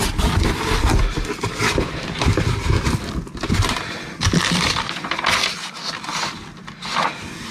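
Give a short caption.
Packaging and cardboard rustling and crinkling as the contents of a parcel are handled and moved about, with scattered small knocks and clicks.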